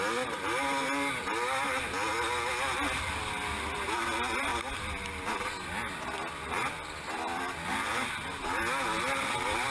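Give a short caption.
Motocross dirt bike engine heard from the rider's own bike, revving up and dropping back again and again as it accelerates and shifts round the track.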